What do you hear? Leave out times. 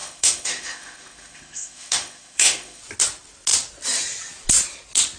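A rapid, irregular series of sharp open-hand slaps, about a dozen.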